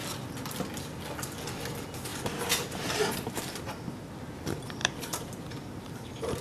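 Light handling noise of wires and small parts rustling and clicking as hands tuck the wiring into the wooden cuckoo clock case, with a sharp click about four and a half seconds in.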